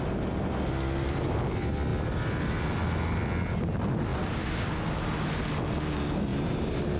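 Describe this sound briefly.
Sport motorcycle engine heard from on board while lapping a track.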